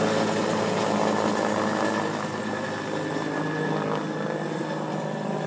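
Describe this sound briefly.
Helicopter rotor and turbine noise, steady and slowly fading as the helicopter flies away, with a high thin whine that sinks slightly in pitch.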